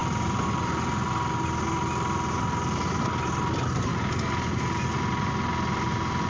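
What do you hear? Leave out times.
Engine and road noise heard inside a moving vehicle: a steady rumble with a thin whine that drifts slowly in pitch.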